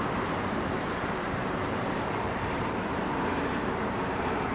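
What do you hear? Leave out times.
Steady outdoor city noise of traffic.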